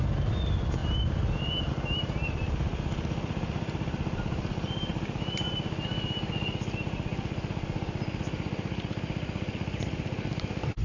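Outdoor ambience: a steady low drone of a distant motor, with a bird chirping in two short runs of notes over it. About ten and a half seconds in it cuts off abruptly and louder close-up eating sounds take over.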